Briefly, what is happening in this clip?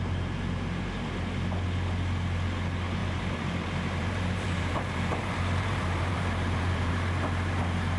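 Diesel multiple-unit train engines running steadily, a deep even hum with no break.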